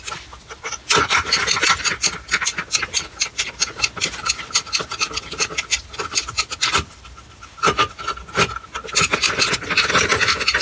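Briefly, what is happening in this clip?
Ratchet socket wrench clicking in quick runs, with short pauses, as it turns the wheel nuts on a steel wheel.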